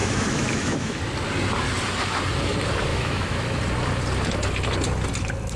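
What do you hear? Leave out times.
Toyota 4Runner SUV driving on a dirt track: a low engine rumble and tyre noise on gravel.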